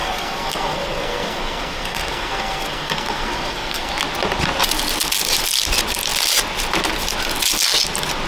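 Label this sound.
onion peeling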